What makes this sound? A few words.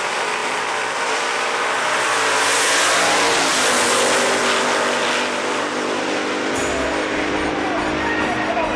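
race car engine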